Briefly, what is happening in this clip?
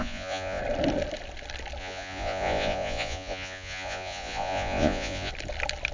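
Water sloshing and gurgling around a snorkeller's camera.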